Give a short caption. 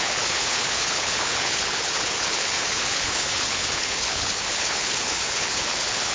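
Steady rain falling during a thunderstorm.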